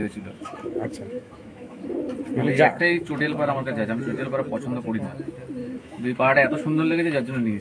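Domestic pigeons cooing, low and drawn out, with a man's voice speaking a few words over them.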